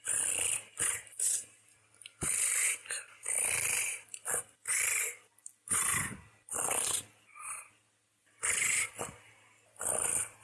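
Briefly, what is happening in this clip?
A person's voice speaking a constructed language made of cat-like purring: throaty purrs and rolled, growl-like sounds in many short bursts with brief pauses between.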